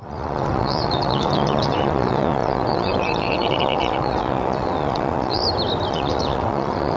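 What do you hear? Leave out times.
Small birds chirping and singing over a steady background rumble.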